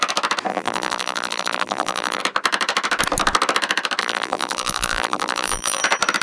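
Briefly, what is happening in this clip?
Steel chisel cutting and prying waste wood out of a bow-tie mortise in a honeylocust slab.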